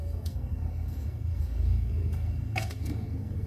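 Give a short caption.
Hard plastic parts of a gas-cylinder-shaped cigarette case being handled: light knocks and clicks as the pieces are fitted, moved and taken apart.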